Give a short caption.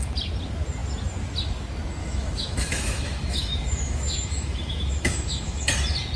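Birds chirping in scattered short calls over a steady low outdoor rumble.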